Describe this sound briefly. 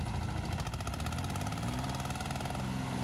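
Small mini-tractor diesel engines running, broken by a few abrupt cuts.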